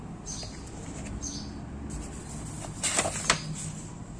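A paper page of a book being turned, a short rustle about three seconds in, with a small bird chirping faintly about once a second in the background.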